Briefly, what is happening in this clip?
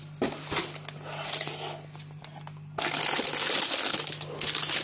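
Clear plastic bags holding model-kit sprue runners crinkling as they are handled and lifted out of a cardboard box.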